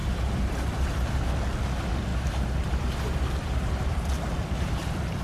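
Steady low rumble and rushing, splashing water as a Reimei-class Coast Guard patrol vessel passes close under way, with wind buffeting the microphone.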